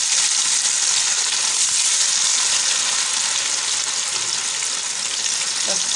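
Gram-flour-coated fish pieces frying in hot oil over a high flame: a steady sizzling hiss that eases slightly toward the end.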